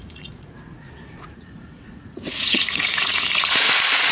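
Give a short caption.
Cauliflower florets sizzling as they fry in hot oil in a karahi.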